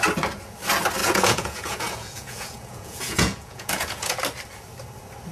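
Clear plastic clamshell packaging crackling and clicking as a small steel portable gun safe is worked out of it, with one sharp knock a little over halfway through.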